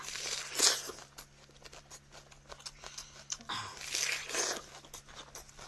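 Crunchy bites into a whole raw red onion, then chewing with wet mouth clicks, over a steady low hum.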